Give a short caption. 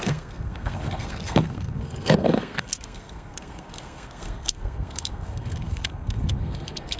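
A kayak's folding grapnel anchor and its chain being hauled aboard: several heavy knocks and clanks as the metal comes in.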